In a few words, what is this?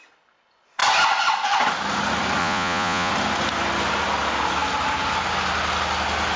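motorcycle engine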